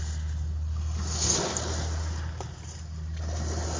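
Wake waves from a passing barge washing against the riverbank: a soft rushing wash that swells, eases off briefly about two and a half seconds in, then comes back, over a low steady engine drone.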